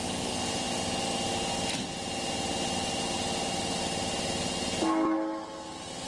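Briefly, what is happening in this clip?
Osaka Metro Tanimachi Line subway train running.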